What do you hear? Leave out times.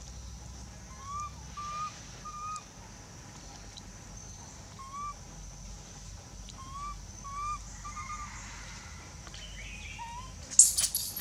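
A baby long-tailed macaque cooing.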